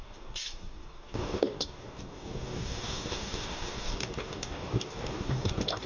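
Wet squelching and slapping as chicken drumsticks are squeezed and turned by hand in a thick marinade in a steel bowl, full of small sticky clicks. It gets much louder about a second in.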